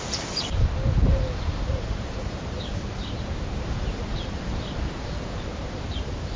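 Wind rumbling on the microphone, strongest just after half a second in, with small birds giving faint, short high chirps here and there.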